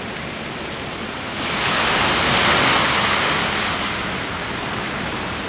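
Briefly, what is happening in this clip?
Strong wind blasting across the microphone.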